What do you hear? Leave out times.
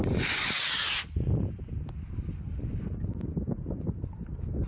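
Wind rumbling on the microphone.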